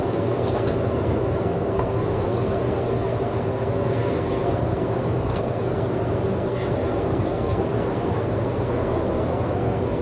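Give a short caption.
Nankai 30000 series electric train standing stopped at a platform, its onboard equipment giving a steady hum with one constant tone.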